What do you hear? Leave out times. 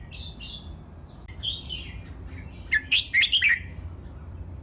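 Red-whiskered bulbul singing.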